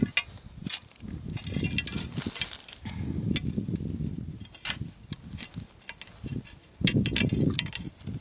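Handling and rustling noise as a fishing line with a live fish on it is pulled up hand over hand through a hole in the ice. Irregular low rumbles and bumps come with scattered sharp clicks.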